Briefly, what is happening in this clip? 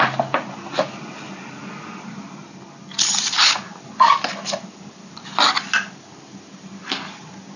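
A cardboard box and its paper packaging being opened and unpacked by hand: paper sheets rustling and cardboard handled in scattered short bursts and light knocks.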